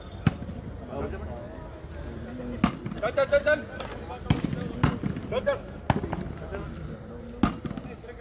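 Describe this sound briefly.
A volleyball being struck by players' hands and arms during a rally: about a dozen sharp slaps at uneven intervals, with players' short shouts between the hits.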